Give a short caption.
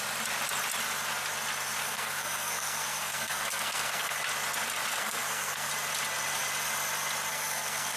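John Deere 316 garden tractor's Onan B43 two-cylinder engine running steadily under load as its hydraulic rear tiller churns through sod.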